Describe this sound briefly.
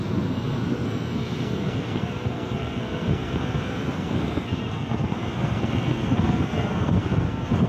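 Yamaha Aerox scooter's single-cylinder engine, bored out to 190cc, running steadily under load as the scooter is ridden uphill.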